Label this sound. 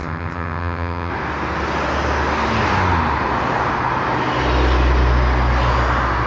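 wind, traffic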